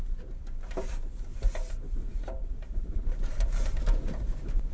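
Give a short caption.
Boots and hands on a metal ladder during a climb down: irregular knocks and clanks on the rungs and rails, with a few short squeaks, over a steady low rumble.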